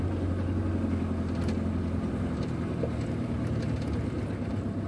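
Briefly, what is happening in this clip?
A vehicle engine running steadily while driving, heard from inside the cab as a low drone, with a few light rattles.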